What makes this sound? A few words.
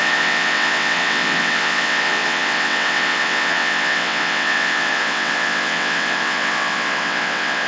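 computer fan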